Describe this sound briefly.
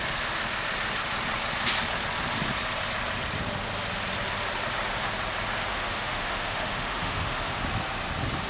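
Trucks passing close by on the street.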